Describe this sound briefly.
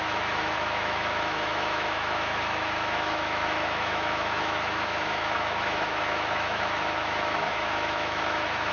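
Stick welding arc crackling steadily from a small inverter welder with a 2.6 mm electrode, over the steady running of a Multipro GG 3900 portable generator carrying the welder's load.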